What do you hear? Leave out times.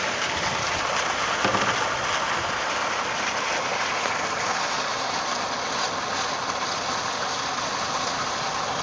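Heavy rain falling in a steady, even hiss.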